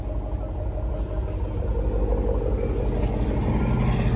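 A motor running with a steady low hum that grows louder in the second half.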